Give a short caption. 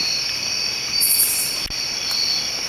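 A night chorus of crickets trilling steadily in high, slightly pulsing tones.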